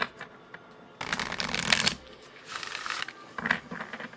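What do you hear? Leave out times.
Starseed Oracle card deck being shuffled by hand: cards sliding and slapping together in about six separate rustling bursts.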